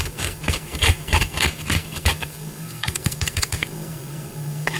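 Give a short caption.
Pressed eyeshadow being scraped and crushed out of plastic palette pans with a small pointed tool: quick, irregular scratching and clicking in bursts, with short pauses between.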